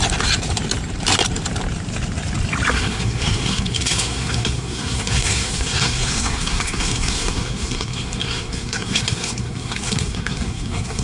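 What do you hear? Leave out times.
Digging in wet mud by hand and with a wooden stick: squelching and scraping, with a few sharp knocks.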